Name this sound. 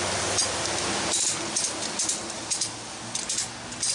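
ratchet strap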